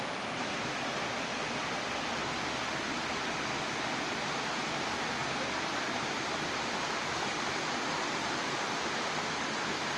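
Shallow stream running over rocks: a steady rushing of flowing water.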